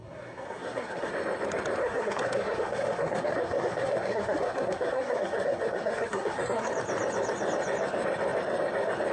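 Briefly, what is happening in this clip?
G-scale model trains running on garden track.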